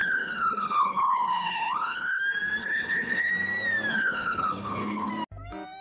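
Fire engine siren wailing: its pitch slides slowly down, climbs back up, then falls again before cutting off sharply near the end.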